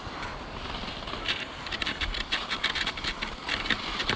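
Cross-country skis sliding and scraping in a groomed classic track, with short sharp crunches and clicks from skis and pole plants in the snow, over a steady low rumble.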